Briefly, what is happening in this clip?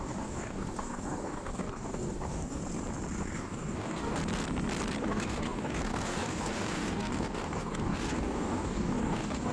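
Wind buffeting the microphone of a camera on a moving motorcycle, in steady gusts, with the motorcycle's engine and road noise running underneath.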